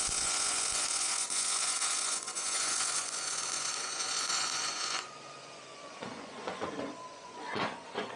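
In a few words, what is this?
MIG welder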